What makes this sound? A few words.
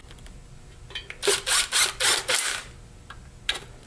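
ratchet wrench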